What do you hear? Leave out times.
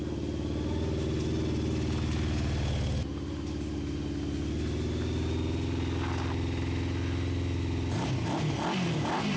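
Honda CBR600 inline-four motorcycle engine in a home-built reverse trike, running and revving up and down repeatedly as the trike is driven.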